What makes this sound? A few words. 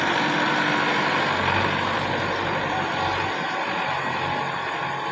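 backhoe loader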